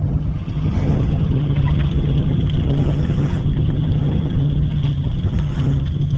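Steady wind buffeting the microphone of a bicycle-mounted camera while riding, a loud low rumble.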